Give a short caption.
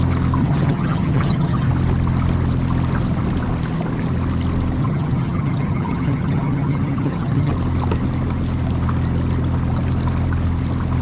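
Built-in Minn Kota electric motor of an Old Town Sportsman 106MK kayak running steadily under way, a low, even hum with water washing along the hull.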